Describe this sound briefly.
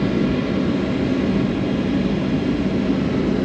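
Steady cabin drone of a jet airliner's engines and airflow, heard from a window seat while descending on approach.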